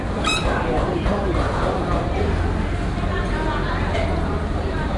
Ln., Huatan St., Huatan Township - Mutton shop
in the traditional market, Mutton shop
Changhua County, Taiwan, 18 March 2017, ~11:00